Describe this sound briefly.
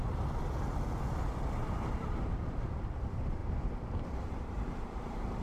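Bajaj Pulsar NS200 motorcycle being ridden along a street: a steady mix of engine and wind noise on the rider's camera microphone.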